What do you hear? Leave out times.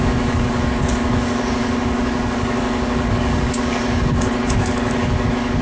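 A steady machine hum runs throughout, with a few light clicks and taps of small metal engine parts being handled as the distributor drive is fitted into the block.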